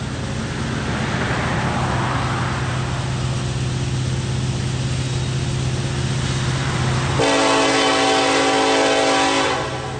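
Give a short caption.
Approaching diesel freight locomotive sounding its multi-chime air horn in the grade-crossing pattern of long, long, short, long, over the steady low drone of its engine. The last long blast ends as the locomotives pass close by.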